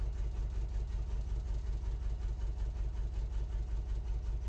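Engine of a Broderson carry deck crane idling steadily, heard from inside the operator's cab.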